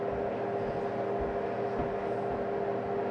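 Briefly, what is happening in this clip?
A steady machine hum with a couple of constant tones, from an appliance or motor running in the room.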